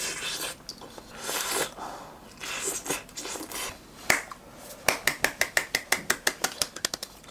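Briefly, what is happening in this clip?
Metal spoon and chopsticks clinking and scraping against a ceramic soup bowl and side dish during a meal.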